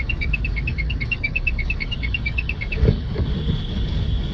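Car moving slowly through a multi-storey car park, with a low rumble of engine and tyres. Rapid high-pitched chirping runs at about seven chirps a second, alternating between two close pitches, and stops about three seconds in with a thump. A steady high tone follows.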